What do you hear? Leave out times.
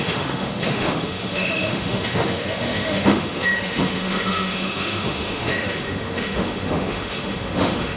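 Electric tram running on rails as it passes close by and moves away.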